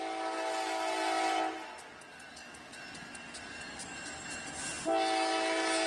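Norfolk Southern Dash 9-40CW diesel locomotive blowing its air horn: two long chords, one starting just after the start and one about five seconds in. Between the blasts the train rumbles and its wheels click over the rail joints.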